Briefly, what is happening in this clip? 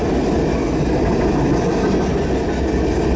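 Norfolk Southern freight train cars rolling past close to the track: a steady, loud rumble of steel wheels on rail that does not let up.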